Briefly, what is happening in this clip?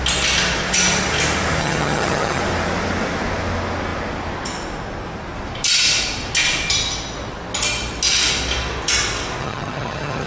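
Irregular sharp metallic clinks and taps in scattered clusters.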